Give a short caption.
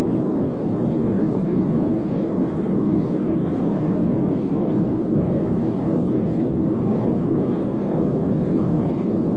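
Steady cabin noise inside a Boeing 737-500 in flight: the even, low rush of its CFM56-3 turbofan engines and air streaming past the fuselage, unchanging in level.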